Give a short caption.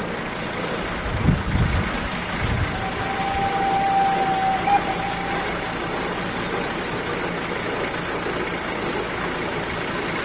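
Open-air background noise with faint vehicle engine sound and two short low rumbles.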